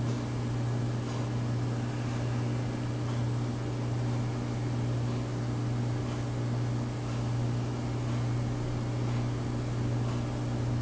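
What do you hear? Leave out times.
A steady low hum with a hiss over it, unchanging throughout.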